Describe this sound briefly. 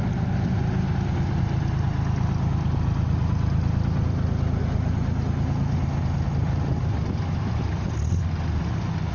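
Diesel engines of vintage heavy trucks running as the lorries move off one after another.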